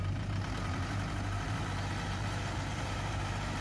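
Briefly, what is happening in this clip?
Small dump truck's diesel engine running steadily.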